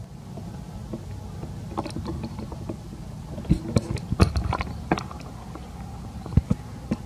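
Baby macaque biting and chewing a piece of apple: sharp crunchy clicks, coming in clusters about three and a half and six and a half seconds in, over a steady low background rumble.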